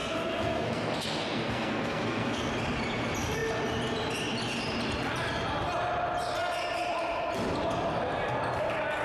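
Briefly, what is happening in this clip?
A basketball being bounced on a hardwood court during live play, echoing in a large sports hall, with voices talking and calling throughout.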